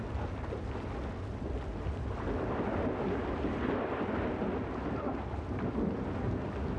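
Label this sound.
rain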